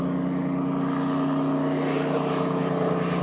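Single-engine piston propeller plane flying past low with a steady engine drone that grows a little louder and fuller near the end.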